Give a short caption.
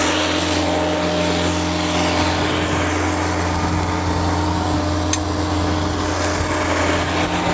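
Diesel Kubota engine of a truck-mounted sealcoating unit running steadily at raised RPM, driving the air compressor, while the material pump cycles to charge the system through the open recirculation valve.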